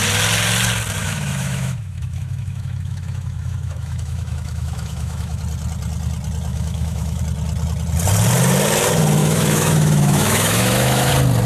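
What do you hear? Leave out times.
383 stroker small-block Chevy V8 in a lifted mud truck, revving hard again and again, its note climbing and dropping with each blip of the throttle.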